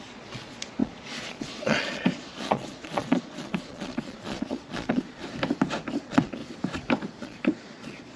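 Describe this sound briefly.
A screwdriver working at the fasteners on the underside of a snowmobile's plastic clutch cover, making a string of irregular clicks, taps and scrapes.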